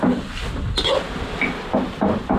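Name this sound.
wok spatula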